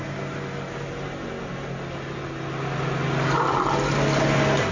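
Electric sea-water marine toilet flushing: its pump runs with a steady hum while water rushes through the bowl. The rushing grows louder about three seconds in, and both stop abruptly near the end as the button is released.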